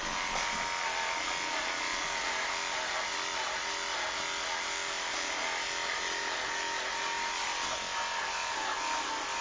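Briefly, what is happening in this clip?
Electric dog grooming clippers buzzing steadily as they trim a cocker spaniel's coat.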